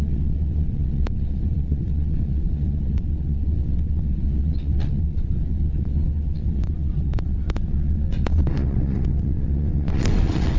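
Airliner cabin noise on descent: the loud, steady low rumble of the engines and airflow heard from inside the cabin, with a few faint clicks. A brighter hiss joins about nine and a half seconds in.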